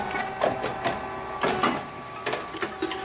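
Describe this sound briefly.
Rice cake popping machine running its cycle.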